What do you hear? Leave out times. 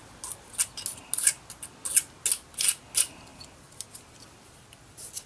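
Small hand file drawn over the edges of a thin aluminum strip to knock off the burrs.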